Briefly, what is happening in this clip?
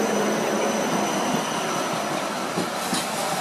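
Electric tram running along the line, a steady rumble with a thin high whine.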